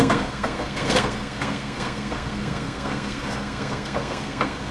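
Mounting bolts being started by hand through the cabinet into the top of an over-the-range microwave: a few light clicks and knocks in the first second or so, then faint ticks, over a steady low hum.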